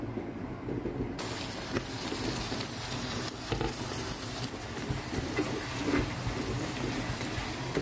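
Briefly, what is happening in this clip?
Meat strips and bell peppers sizzling in a frying pan.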